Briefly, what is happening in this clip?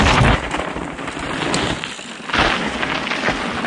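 Mountain bike rolling over a frozen dirt trail: tyre crunch and bike rattle with many small clicks, under wind on the camera microphone.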